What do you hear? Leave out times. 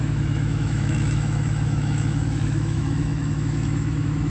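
Rice combine harvester's engine running in a steady drone at working speed while it cuts rice.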